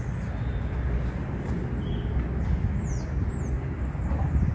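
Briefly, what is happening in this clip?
Outdoor ambience with a steady low rumble on the microphone and small birds giving short, high chirps again and again.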